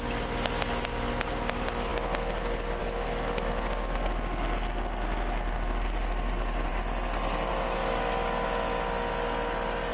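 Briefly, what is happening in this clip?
Outdoor condensing unit of a 2010 Bryant Evolution two-stage heat pump, with its Copeland scroll compressor, running in heating mode after a defrost cycle. A steady, loud mechanical hum with several steady tones and a whoosh of air.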